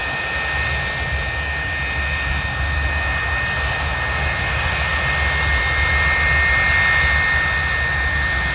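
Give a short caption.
Boeing 727's three Pratt & Whitney JT8D turbofan engines at taxi power as the jet taxis: a steady high whine over a low rumble.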